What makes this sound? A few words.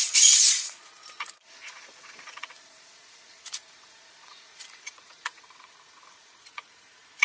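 power drill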